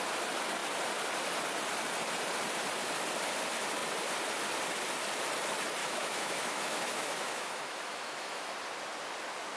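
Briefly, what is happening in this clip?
Rushing water of a shallow, rocky mountain river running over boulders in riffles, a steady hiss.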